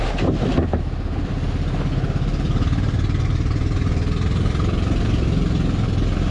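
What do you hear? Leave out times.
A fishing boat's engine running steadily with a low drone, over wind and sea noise.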